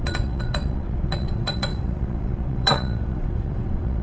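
Glass burette clinking against a glass beaker as it is rinsed: a run of light clinks in the first two seconds, then one louder clink with a short ring about three seconds in.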